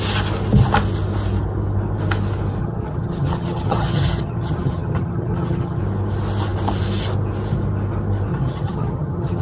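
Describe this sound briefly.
Hand stitching: needle and thread drawn through backed fabric, making faint, irregular scratchy swishes with a couple of light taps.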